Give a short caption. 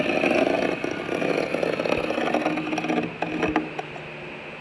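Scribing dividers dragged along a textured wall, the metal point scraping over the bumpy texture while the pencil point marks the mantle's wooden side.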